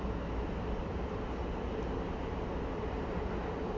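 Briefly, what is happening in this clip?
Tokyo Metro Marunouchi Line 2000 series subway train running at speed, heard from inside the car: a steady rumble of wheels on rail and running gear.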